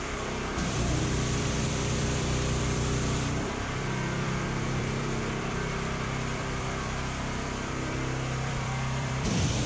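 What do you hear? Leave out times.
Pressure washer running with a steady motor hum under the hiss of its high-pressure spray hitting a truck's tyres, rims and fenders.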